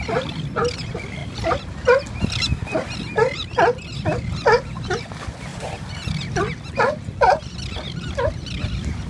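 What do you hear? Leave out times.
California sea lions barking over and over.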